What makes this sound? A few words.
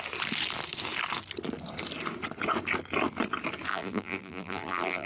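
chewing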